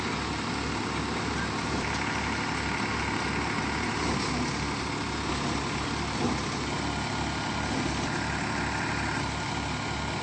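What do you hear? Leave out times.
Tractor diesel engine running steadily while driving a Dashmesh paddy thresher, whose drum turns as paddy is fed in. The sound is a steady drone with a rapid, even low throb and no change in speed.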